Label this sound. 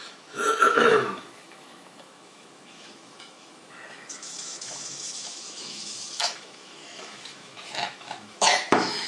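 toddler burp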